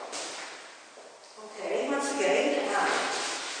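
Dance shoes stepping and tapping on a hard hall floor in a large, echoing room, with a woman's voice speaking in the second half.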